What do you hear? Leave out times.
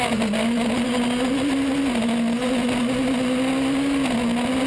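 Heard from inside the cabin, the Honda engine of a four-wheel-drive Fouquet rally car is run hard at high revs, held near the top with brief steps at gear changes.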